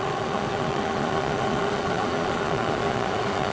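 SMTW H163 plain cylindrical grinder running: a steady mechanical whir with a steady hum tone, from the wheel motor and hydraulics, while the wheel head moves slowly in on hydraulic infeed.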